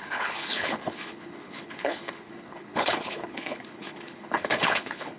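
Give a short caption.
Pages of a hardbound paper planner being turned.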